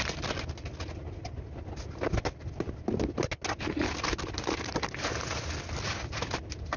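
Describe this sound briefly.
Dry pantry goods, red lentils and small pasta, rattling and pattering as they are poured into clear plastic storage containers. Packaging crinkles and plastic lids and containers click and knock, in irregular bursts.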